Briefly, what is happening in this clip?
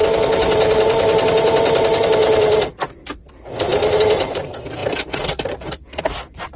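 Singer electric sewing machine topstitching through canvas at a steady speed.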